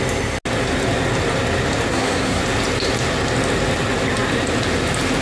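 Hot oil bubbling and sizzling steadily in a pan as chicken-and-potato cutlets deep-fry, with scattered small crackles. The sound cuts out for an instant less than half a second in.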